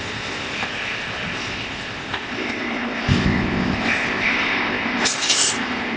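Steel tools clinking against a feed pellet mill's steel ring die and its bolts while the die is being unbolted: scattered light metallic clinks, with a quick run of them a little past four and a half seconds in. A hissing noise builds underneath from about three and a half seconds in.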